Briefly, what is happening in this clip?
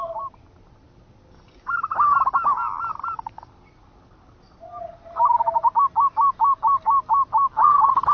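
Zebra dove (perkutut) singing.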